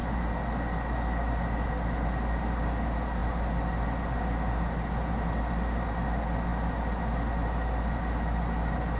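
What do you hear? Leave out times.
Steady low droning hum with hiss and a faint high tone, even throughout with no clicks or other events.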